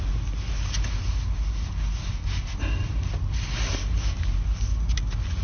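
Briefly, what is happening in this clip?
Scattered small clicks and scrapes of a plastic card being worked in the keyway of a Master Lock puck padlock, over a low steady rumble.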